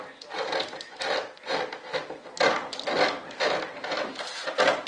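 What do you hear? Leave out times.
Hand-sanding along the edge of a freshly molded model jet wing.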